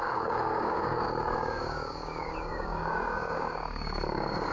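Radio-controlled model plane flying past, its motor getting louder about four seconds in as it comes toward the microphone, with wind rumbling on the microphone.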